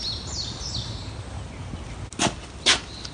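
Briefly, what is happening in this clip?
A songbird gives a quick run of short, falling chirps.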